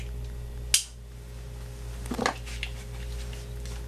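Metal parts of a pistol being handled during reassembly: the FN 509's dual recoil spring assembly is fitted into the slide, with one sharp click about a second in and a softer rattle and click about two and a half seconds in.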